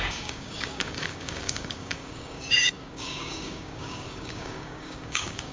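Crunching of a puffed snack being bitten, in two sharp bursts near the end. Before that come light clicks and a brief ringing clink.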